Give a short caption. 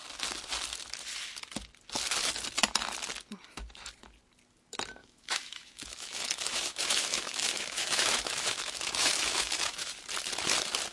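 Small plastic bags of diamond painting drills crinkling and rustling as they are handled and sorted, pausing briefly a few times.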